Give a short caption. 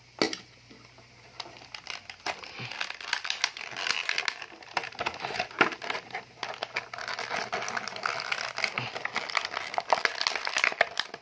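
Clear plastic blister packaging crinkling and crackling as hands twist and pry it apart to free a die-cast toy car. It starts with a few sharp clicks.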